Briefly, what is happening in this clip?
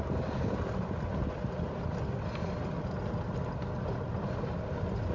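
Small utility cart driving along a dirt road: a steady low rumble of motor and tyres.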